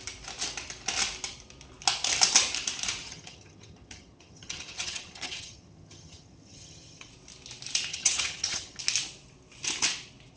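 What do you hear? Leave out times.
Sticker sheets crinkling and rustling as they are handled and stickers are peeled off, in short irregular bursts.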